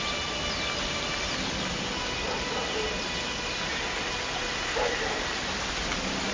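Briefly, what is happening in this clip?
Strong wind blowing in a dust storm, a steady rushing noise.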